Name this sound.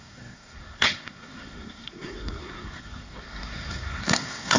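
hammer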